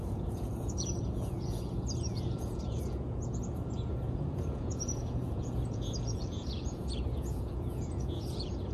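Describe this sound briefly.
Many small birds chirping and calling, in short rapid chirps throughout, over a steady low rumble.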